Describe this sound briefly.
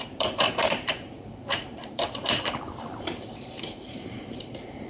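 Irregular light metallic clicks and taps of a socket driver and cable ring terminals on a LiFePO4 battery cell's terminal nut as the connections are fastened back on.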